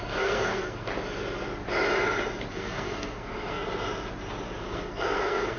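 A man breathing heavily through his mouth: about six breaths in and out, each a short noisy rush of air, as he catches his breath after a bout of distress.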